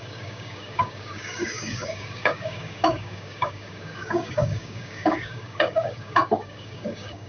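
Wooden spoon stirring beef pieces and ginger-garlic paste in hot oil in an aluminium pressure cooker while the meat browns: irregular knocks and scrapes of the spoon against the pot over a steady frying sizzle, which briefly grows louder and hissier about one and a half seconds in.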